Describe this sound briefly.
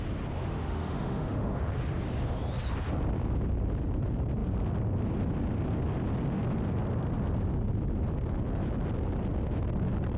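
Jump plane's engines and propellers droning steadily at the open jump door, with a thin high whine over the rush of air.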